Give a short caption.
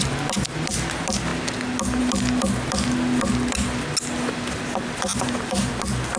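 A big chopping knife striking a dead log, chopping into the wood.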